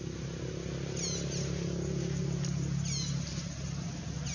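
A motor vehicle engine, likely a motorbike, running steadily with a low hum that grows a little louder about a second in. A high, falling chirping call repeats three times over it, about every two seconds.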